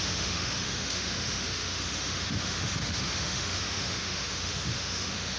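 Typhoon rain falling steadily, an even hiss, with a few brief louder taps about halfway through.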